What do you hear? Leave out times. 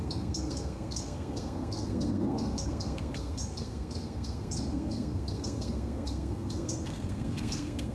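Small birds chirping in the background: many short, high chirps, repeated irregularly, over a steady low rumble.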